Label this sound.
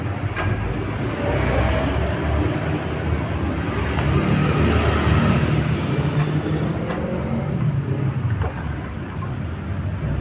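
workshop ambience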